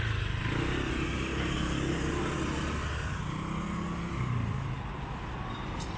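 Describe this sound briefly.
City side-street traffic.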